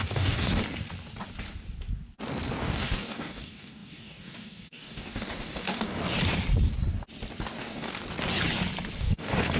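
Mountain bike passing close by on a dirt woodland trail: tyres crunching and scrabbling over dirt and roots, with the bike rattling. It comes in several passes that swell and fade, with abrupt cuts between them.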